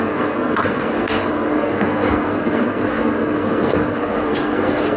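Small freshly sharpened scissors snipping paper: several short crisp snips, the sharpest about a second in, over a steady low hum.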